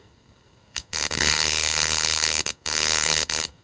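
Battery-powered dual-output 12 kV gas hob igniter firing a rapid train of sparks with both channels switched on, heard as a loud crackling buzz. It also sparks where the control wires are held on by hand. It starts with a click about a second in, breaks off briefly near three seconds, and stops just before the end.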